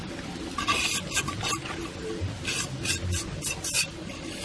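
A hand tool scraping and rubbing on cement in short rasping strokes, about eight of them, bunched between one and four seconds in.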